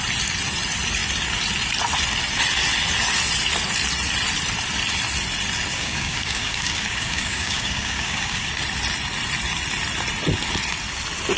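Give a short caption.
Food frying in hot oil in a pan: a steady sizzle with scattered crackles and pops.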